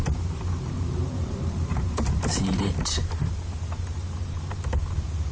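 Steady low hum of background noise with a few sharp clicks scattered through it, computer keyboard keystrokes as text is typed.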